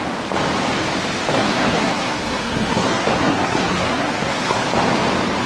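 Hot spring geyser spouting: a steady rushing of hot water and steam.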